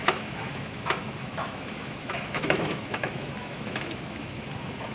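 Big cauldron of cow-head broth boiling hard, a steady rushing bubble, with irregular sharp metal clinks and knocks as a steel hook is worked among the meat against the pot.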